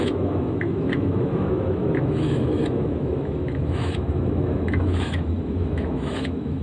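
Small folding-knife blade stroked across a smooth ceramic hone: about six short scraping strokes, roughly one a second, with a few light ticks between them. A steady low rumble runs underneath.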